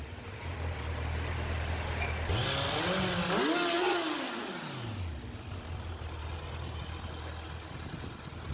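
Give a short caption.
Kawasaki Z900's inline-four engine through its stock exhaust, free-revved at a standstill: about six throttle blips that rise and fall in pitch, each dropping back to a steady idle.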